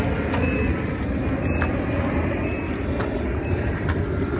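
Steady low rumble of a motor vehicle, with a few faint short high beeps now and then.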